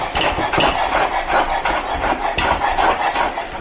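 Chef's knife chopping chervil on a wooden cutting board: quick, irregular taps of the blade on the wood, about three to four a second.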